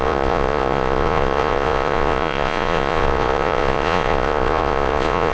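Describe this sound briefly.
Skid steer engine running steadily.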